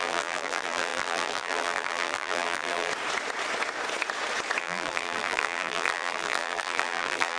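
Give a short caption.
Audience applauding: dense clapping from a roomful of people.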